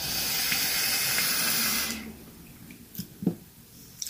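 A long hissing draw of breath through a box-mod vape, lasting about two seconds, then two short low thumps near the end.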